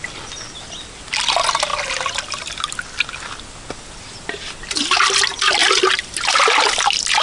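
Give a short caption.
Scattered clicks and rustles of roasted bugs being handled.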